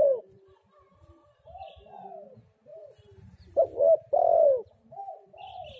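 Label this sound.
dove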